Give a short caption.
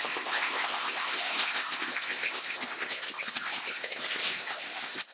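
Water pouring out of plastic jerry cans and splashing into a small sunken cement-pipe water hole.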